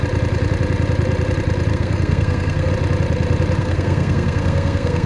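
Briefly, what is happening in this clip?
BMW F850 GS's parallel-twin engine running under way, its note gliding down as the bike slows.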